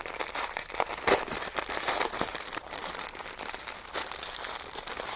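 Clear plastic packaging crinkling as a bundle of small bags of diamond-painting drills is handled and pulled open: a dense run of crackles, with a sharper snap just under one and a half seconds in.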